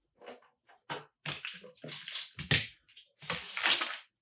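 A run of short, irregular rustles and scrapes, with a soft knock or two, as things on a cluttered work table are handled and moved. The longest scrape comes about three and a half seconds in and lasts about a second.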